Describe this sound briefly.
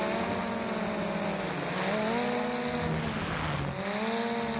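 XK Detect X380 quadcopter's motors and propellers whirring, picked up by the camera on the drone, over a steady rushing noise. The pitch holds steady for most of the time.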